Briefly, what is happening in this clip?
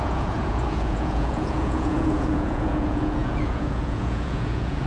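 Steady street traffic noise.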